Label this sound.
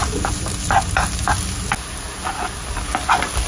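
chopping and frying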